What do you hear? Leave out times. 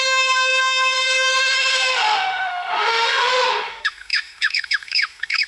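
An elephant trumpeting: a loud, long call that falls in pitch.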